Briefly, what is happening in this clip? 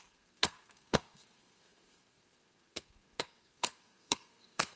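Hatchet chopping down a block of wood stood upright on a chopping stump, shaping a wooden mallet by splitting off long slivers.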